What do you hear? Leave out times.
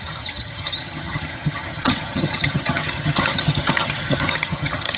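Pony's hooves cantering on a sand arena.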